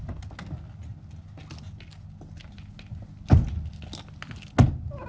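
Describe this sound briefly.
A car on a wet street.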